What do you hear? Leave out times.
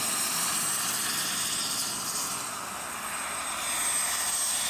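Turbine-powered large-scale model Mil Mi-24 helicopter flying, its Taurus turbine giving a steady high whine over the rotor noise.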